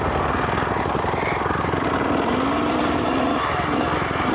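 Small off-road engines idling together: a Kawasaki KX100 two-stroke dirt bike with other dirt bikes and a quad, running steadily with a rapid, even firing pulse.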